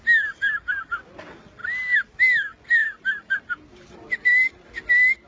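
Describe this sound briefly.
A man imitating animal calls with his voice, one after another.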